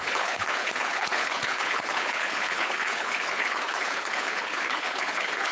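Audience applauding: a dense round of clapping from many hands.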